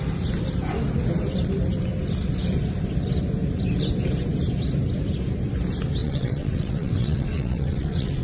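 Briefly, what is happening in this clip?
Outdoor ambience: a steady low rumble, like wind on the microphone, with small birds chirping in short, scattered calls throughout.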